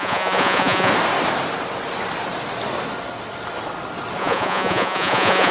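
Ocean surf washing onto a beach, a steady rush of breaking waves that swells and eases, cutting off suddenly near the end.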